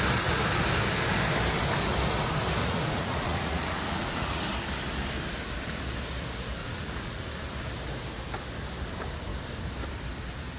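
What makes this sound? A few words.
rushing noise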